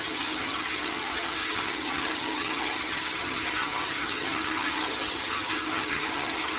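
Water running steadily into a tiled shower stall, with a faint steady hum under it.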